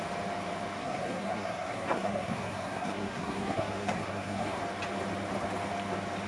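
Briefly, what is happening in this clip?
Two front-loading washing machines, a Samsung EcoBubble and a Whirlpool, running a fast wash cycle as their drums turn the wet laundry: a steady motor hum with a thin whine over it, and a few light knocks.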